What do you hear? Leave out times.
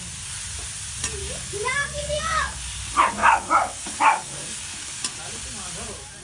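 Grated carrots sizzling in ghee in a metal kadhai as they are stirred, the metal spatula scraping and clicking against the pan.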